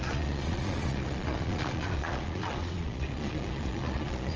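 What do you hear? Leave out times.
Rattling and metallic knocks from a box truck being unloaded over a steady low hum.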